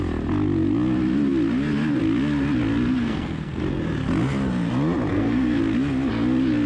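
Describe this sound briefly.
Motocross dirt bike engine being ridden hard, its pitch rising and falling constantly as the throttle is worked on and off, with short drops in level as it shuts off.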